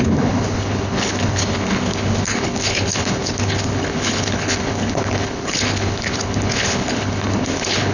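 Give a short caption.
Store-bought slime with crumbled old makeup mixed in, being kneaded, squeezed and pulled apart by hand: a constant irregular run of small sticky crackles, pops and squishes.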